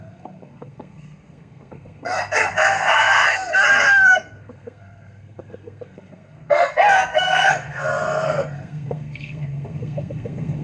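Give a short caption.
Thai game roosters crowing one after another.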